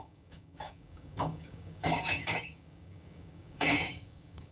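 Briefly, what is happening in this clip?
Stainless-steel kitchenware clinking and knocking against a steel mixer-grinder jar as soaked, drained dal is tipped and tapped into it.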